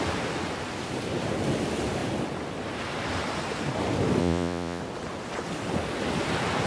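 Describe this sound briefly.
Ocean surf breaking against rocky sea cliffs, wave after wave.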